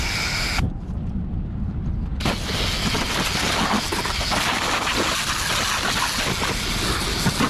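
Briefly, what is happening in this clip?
High-pressure water jet spraying against the side and wheels of a truck, a steady hiss of water on metal that breaks off briefly a couple of times.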